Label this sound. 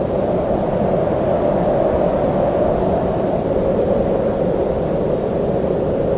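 saw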